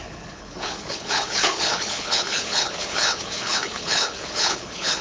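A cooking spoon stirring spiced yogurt into frying onion-tomato masala in a pan. It scrapes in quick, even strokes that start about a second in, over a light sizzle.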